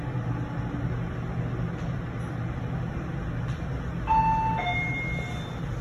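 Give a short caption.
Fujitec elevator car riding up with a steady low hum.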